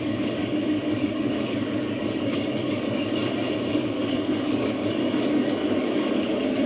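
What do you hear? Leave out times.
HO-scale model trains running on the layout track.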